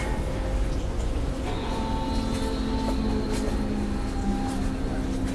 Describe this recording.
Sunday afternoon in Spring, under a group of trees at he banks of river Spree, gentle waves, sounds of the cement factory opposite, pedestrians, people on boats, (Sony PCM D50, DPA 4060)